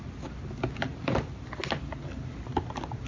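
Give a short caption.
Plastic candy bag crinkling in scattered sharp clicks as a Siamese cat noses into it.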